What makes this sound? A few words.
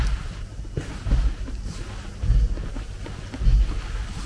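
footsteps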